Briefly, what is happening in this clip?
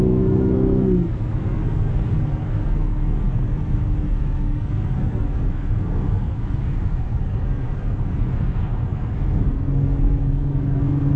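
A Lexus LS 500's 3.5-litre twin-turbo V6, heard from inside the cabin, pulling away under acceleration.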